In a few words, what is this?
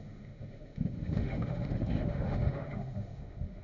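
scuba bubbles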